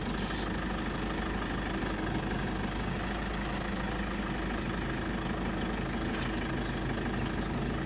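Game-drive vehicle's engine idling steadily, with a few short high chirps about a second in.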